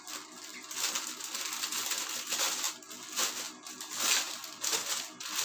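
Plastic bag wrapping a folded T-shirt crinkling and rustling in irregular spells as it is handled and unwrapped.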